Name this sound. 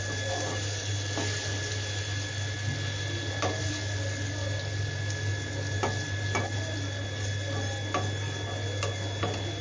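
frying eggs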